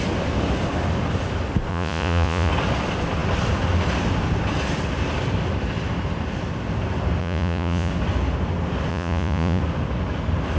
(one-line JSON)
{"title": "Rue Philippe de Girard, Paris, France - Rails de la gare de l'est", "date": "2021-04-03 13:52:00", "description": "Voici un enregistrement d'un train passant sous les rails de la gare de l'Est, le son est réverbé par la voute de la place Jan Karski", "latitude": "48.88", "longitude": "2.36", "altitude": "54", "timezone": "Europe/Paris"}